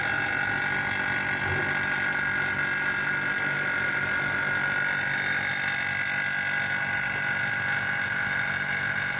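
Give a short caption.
Refrigeration vacuum pump running steadily, evacuating the air conditioner's installation piping through the manifold gauges.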